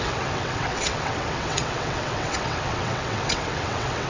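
Scissors snipping through braided nylon rope whose end has been singed hard: four short, sharp cuts spaced roughly a second apart.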